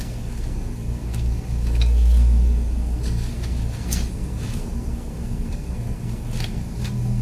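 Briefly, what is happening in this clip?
Breaded squid pieces deep-frying in a pan of hot oil, bubbling and sizzling over a steady low rumble.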